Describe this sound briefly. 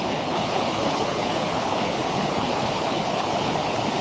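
A rocky mountain stream's white water rushing over stones, a loud, steady, unbroken noise.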